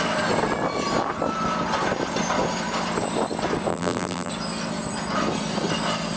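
Scrap metal shredder running under load, tearing scrap with constant metallic grinding, clatter and high squeals over the steady hum of its drive.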